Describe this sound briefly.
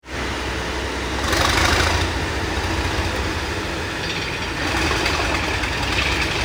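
Coaches rolling on the rails with wheel and rail noise. After a short break, a Class 37 diesel locomotive's English Electric V12 engine working hard at the head of the train, heard from an open coach window, with wheels clicking over the rail joints.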